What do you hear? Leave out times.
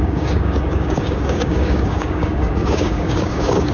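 Hands handling a Norda 001 trail running shoe: faint rustling and small ticks of the upper, tongue and laces being folded and pulled.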